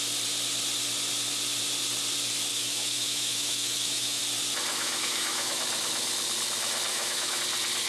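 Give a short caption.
Belt grinder running with a steady motor hum and belt hiss, a steel knife blade held in a bevel jig pressed against the belt at times to grind its bevels.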